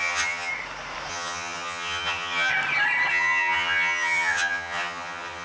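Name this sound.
rooster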